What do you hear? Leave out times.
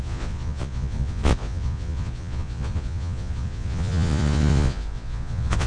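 1977 Chevrolet C10's small-block 350 V8 running at low speed, with a light tapping that the owner traces to the valvetrain, where he suspects the rockers or lifters weren't set right.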